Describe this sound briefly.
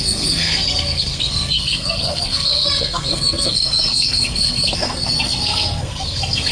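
Red junglefowl clucking and calling.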